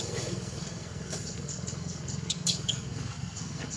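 A steady low engine hum, with a few sharp clicks over it and a short rising chirp near the end.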